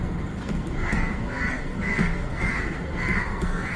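A crow cawing faintly in the background, a run of about six short caws a little over half a second apart, starting about a second in.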